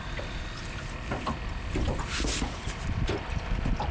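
Low rumble of wind on the microphone with small knocks and handling noises in a boat. About two and a half seconds in comes one short hissing rush, the loudest sound.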